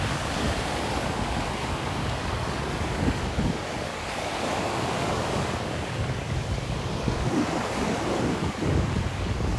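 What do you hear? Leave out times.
Wind buffeting the microphone over a steady rushing wash of sea surf that swells and eases a few times.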